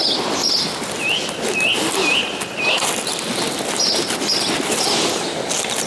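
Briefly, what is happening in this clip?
Rustling and snapping of dry pine needles and lichen as mushroom stems are cut at the base with a small knife, with a few sharp clicks.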